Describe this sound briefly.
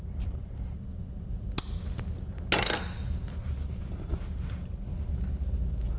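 Small metal clicks and taps of a turnscrew prying an ejector assembly (kicker, spring and ejector box) out of a boxlock shotgun's forend iron.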